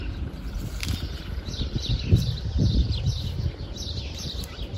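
Small wild birds chirping again and again, each note a quick falling chirp, over soft low thuds as a hand pats down loose, freshly dug soil.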